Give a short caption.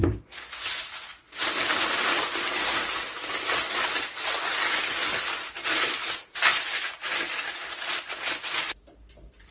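Aluminium foil crinkling and rustling as a foil-covered baking dish is handled, in two long stretches with a short pause between.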